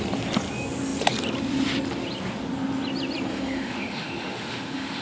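A small splash as a released bluegill drops back into the pond, then faint bird chirps over a low steady hum.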